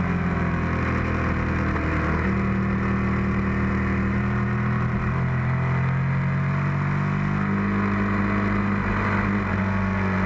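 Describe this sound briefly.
Suzuki SV650's V-twin engine worked hard around a racetrack, its pitch rising and falling again and again as the rider accelerates, shifts and rolls off for corners, over a steady rush of wind.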